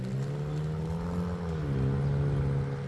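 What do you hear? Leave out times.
Motorcycle engine running while riding in traffic.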